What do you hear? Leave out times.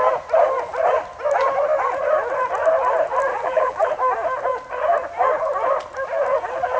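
A pack of rabbit hounds baying and yelping together without a break, the sound of hounds running a rabbit's trail.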